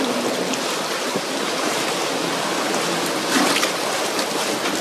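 Steady wash of harbour water and wind around a ferry as it eases up against a wharf pontoon, with a brief louder swish about three and a half seconds in.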